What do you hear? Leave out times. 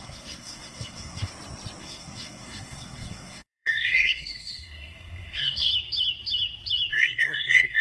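Small songbirds chirping and singing in several passages that change abruptly.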